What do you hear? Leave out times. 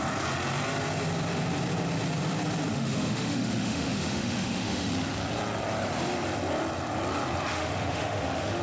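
A pack of dirt-track sprint car engines racing together, a dense engine note whose pitch rises and falls as the cars accelerate and lift.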